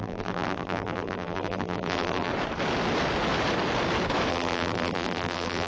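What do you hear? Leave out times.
Gale-force south-east jugo wind, about 8 Beaufort, blowing hard across the microphone.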